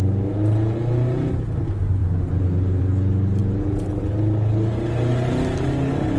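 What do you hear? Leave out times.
Subaru WRX STI's IAG-built turbocharged EJ25 boxer four heard from inside the cabin while driving. It runs at fairly steady revs, its pitch rising a little and easing off again.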